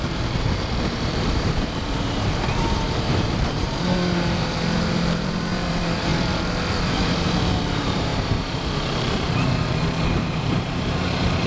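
2017 Kawasaki Ninja 650's parallel-twin engine on its stock exhaust running under way, under heavy wind rush on the microphone. The engine note climbs near the end as the bike accelerates.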